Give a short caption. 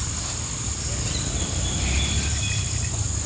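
Outdoor ambience: a steady high-pitched insect drone with scattered short high chirps over a low rumble.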